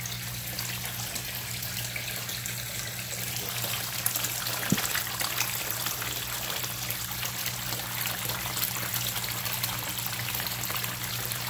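Sheet waterfall pouring steadily into a koi pond, with a constant splashing where the falling water meets the surface, over a steady low hum. A single brief click comes about four and a half seconds in.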